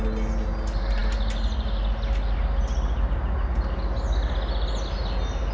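Outdoor ambience: a steady low rumbling noise with small birds chirping high and thin between about two and a half and five seconds in, and a few scattered sharp clicks.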